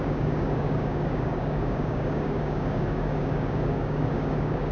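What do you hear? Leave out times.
Steady engine drone aboard a ship under way, a low, even hum over a wash of wind and water noise.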